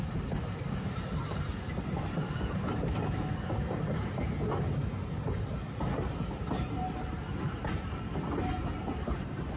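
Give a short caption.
Heritage train's carriage wheels rumbling over the track, with irregular clicks as they cross rail joints and pointwork, heard from a carriage window.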